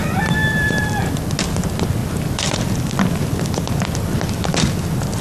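A rooster crows once, about a second and a half long, its pitch dropping at the end. Irregular sharp clicks and cracks sound throughout as lumps of bog ore are piled onto the burning wood fire.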